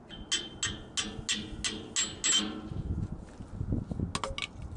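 A hammer striking metal, about eight ringing blows in quick succession, roughly three a second, then a low rumble and two sharp clicks.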